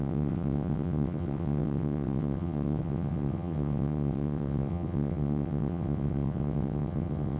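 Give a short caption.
Steady cabin noise of a jet airliner in flight, heard from inside at a window seat: an even low rush of engines and air streaming past the fuselage.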